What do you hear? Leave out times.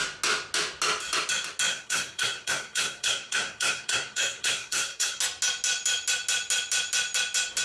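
Hand hammer planishing a 1 mm steel plate helmet piece over a steel stake.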